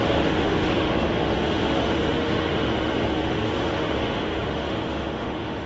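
HO scale model train running along the track, a steady rumble of wheels on rail that gradually fades toward the end.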